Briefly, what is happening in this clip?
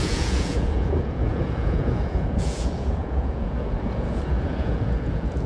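Six-car commuter train on the Pascack Valley Line rolling into the station alongside the platform: a steady heavy rumble of wheels and cars, with a few short hisses.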